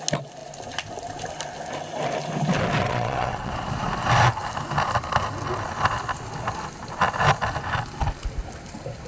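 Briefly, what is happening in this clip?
A scuba diver's regulator breathing, heard through a GoPro's underwater housing.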